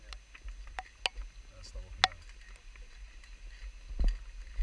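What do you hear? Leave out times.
Wind rumbling on the microphone with scattered knocks and clicks.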